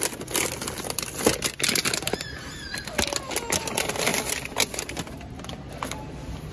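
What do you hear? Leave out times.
Plastic bags of frozen fruit crinkling and rustling as they are handled, with a few sharp knocks among the crackle.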